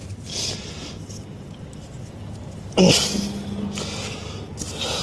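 A man's short, airy breaths, with one brief grunt-like vocal sound about two and a half seconds in that drops quickly in pitch.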